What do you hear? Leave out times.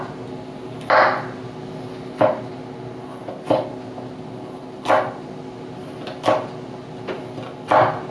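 A Morihei Hisamoto INOX 210 mm stainless gyuto slicing through carrot, and later yellow bell pepper, on a wooden cutting board.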